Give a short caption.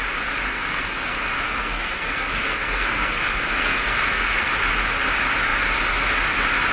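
Honda CBF500 parallel-twin motorcycle being ridden at a steady road speed: a constant rush of wind over the camera microphone.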